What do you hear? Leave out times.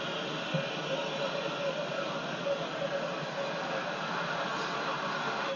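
Stadium crowd noise from a televised football match, playing through a TV's speaker in a small room: a steady, even din with no deep bass.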